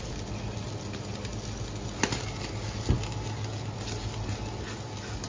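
Food sizzling quietly on a barbecue grill, with a few sharp crackles and pops of cooking fat.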